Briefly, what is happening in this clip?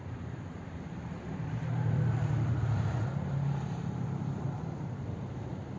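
A motor vehicle passing.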